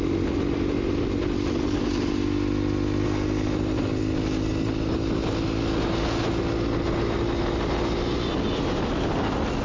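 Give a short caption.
Bajaj Pulsar 125's single-cylinder engine running under way, its pitch climbing slowly as it pulls through the gears and dropping back at each change, over a steady rush of wind and road noise.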